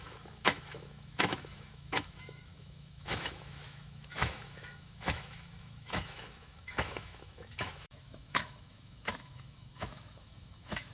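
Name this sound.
hoe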